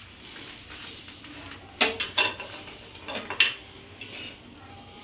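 A metal spatula and knife scraping and knocking against a flat griddle pan (tawa) while turning egg-coated bread. There are three sharp clinks about two seconds in and two more about a second later.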